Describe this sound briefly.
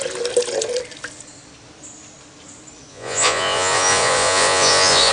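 Water is poured from a cup into a toy concrete mixer's drum of sand and cement.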